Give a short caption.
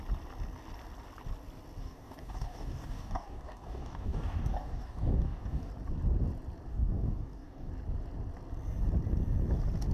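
Wind rushing over a GoPro's microphone on a mountain bike riding down a dirt singletrack, with a low rumble and irregular knocks as the bike bounces over the trail.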